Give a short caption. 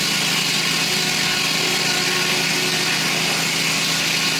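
Sawmill's large circular head saw ripping through a log.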